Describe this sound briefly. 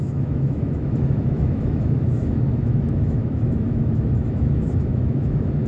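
Van driving at road speed: a steady engine hum and road noise.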